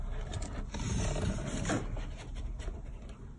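Empty cardboard box being handled and turned over, the cardboard scraping and rustling, loudest about one to two seconds in, with a few small knocks.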